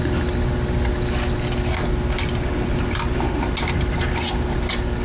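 Scattered small clicks and taps of a soldering iron tip and a capacitor's wire lead against the metal terminals of a tube-amplifier chassis, irregularly spaced, the sharpest about three and a half seconds in, over a steady faint hum.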